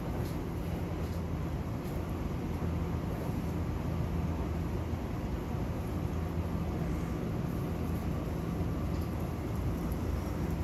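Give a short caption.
Electric commuter train running between stations, heard from inside the passenger car: a steady low rumble with a constant low hum.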